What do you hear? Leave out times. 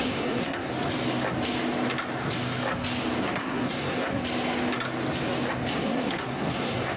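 Industrial multi-needle brine injector running.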